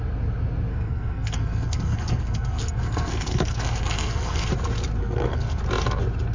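Steady low rumble of a car idling, heard from inside the cabin. From about a second in, a paper receipt and a small cardboard box rustle and click as they are handled, with one sharper click in the middle.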